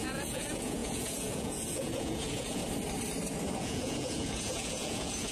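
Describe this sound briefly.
Electric commuter train passing close by: a steady, loud running noise of the wheels on the rails.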